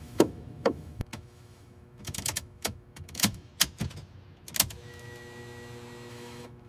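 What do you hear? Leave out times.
Ratchet wrench turning a fastener in a metal aircraft fuselage panel: irregular sharp metallic clicks and clanks over a low steady hum.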